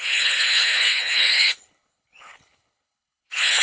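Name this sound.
kite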